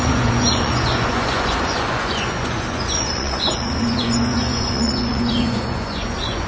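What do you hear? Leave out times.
Metal wind chime tinkling over and over, its high ringing notes overlapping, over a steady hiss of wind, with short bird chirps scattered throughout.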